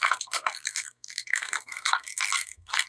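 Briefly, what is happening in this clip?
Clear plastic toy packaging crinkling and crackling in quick, irregular bursts as it is handled and unpacked.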